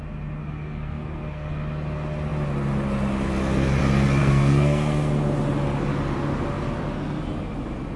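A motor vehicle passing by: an engine hum that swells to a peak about halfway through and then fades.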